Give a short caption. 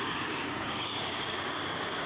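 Stone-crushing plant with a jaw crusher running: a loud, steady mechanical noise with a high hiss.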